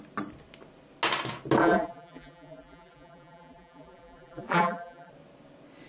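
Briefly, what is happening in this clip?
Metal hand tools, a pin punch and a screwdriver, clinking and knocking against an antique brass bell being handled. Light clicks come first.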